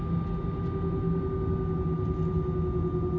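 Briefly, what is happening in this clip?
Cabin noise of a jet airliner taxiing: a steady low engine rumble with a whine that slowly falls in pitch and a higher steady tone above it.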